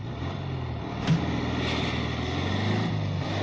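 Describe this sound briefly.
Volkswagen Beetle's air-cooled flat-four engine running as the car drives slowly up to a checkpoint.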